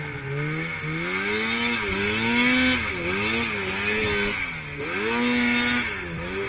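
Two-stroke mountain snowmobile engine revving up and down as the sled plows through deep powder, its pitch dropping and climbing again about four times.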